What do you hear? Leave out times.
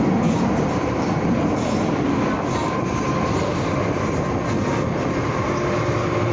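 Running noise inside an MTR M-Train subway car in motion: a steady rumble and rattle of the train.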